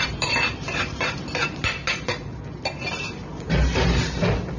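Metal ladle clinking and scraping against a metal cooking pot as sambar is stirred after a tempering has been added, a series of quick clinks with a few louder knocks near the end.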